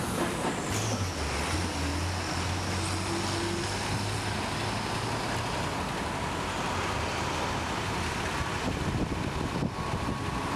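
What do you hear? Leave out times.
Heavy diesel engines of a concrete mixer truck and a concrete pump truck running at a concrete pour.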